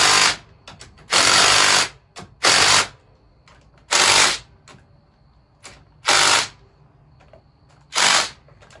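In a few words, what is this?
impact driver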